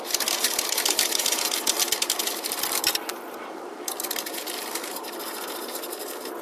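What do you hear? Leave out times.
Hand ratchet wrench clicking in fast runs as bumper bolts are turned out, stopping briefly now and then between strokes.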